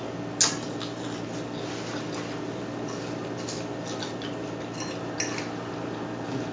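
Metal fork clinking against a salad bowl and plate while eating, with one sharp clink a little under half a second in and a lighter one later, over a steady low hum.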